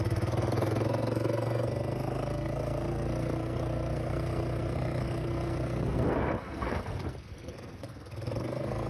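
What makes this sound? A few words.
ATV engine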